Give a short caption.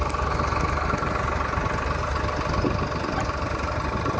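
Tractor diesel engine running steadily.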